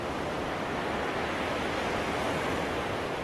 長濱村, Changbin Township - Thunder and the waves
At the seaside, Sound of the waves, Thunder, Very hot weather
Zoom H2n MS+ XY
Changbin Township, Taitung County, Taiwan